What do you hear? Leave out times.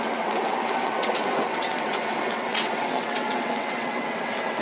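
JR Shikoku 2000-series diesel tilting express railcar heard from the cab, slowing for a station stop. Its running noise carries several whining tones that fall steadily in pitch as it slows.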